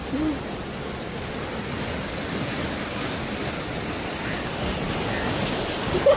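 Strong sea surf breaking and washing over shoreline rocks: a steady rush of waves that swells a little midway.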